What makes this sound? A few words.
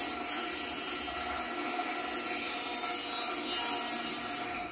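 scraping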